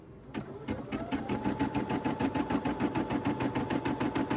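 Brother NV180 embroidery machine starting up: a click, then its motor comes up with a rising whine that settles to a steady pitch over a rapid, even rhythm of needle stitches as it begins stitching the outline of the design.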